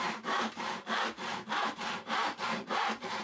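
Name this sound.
hand saw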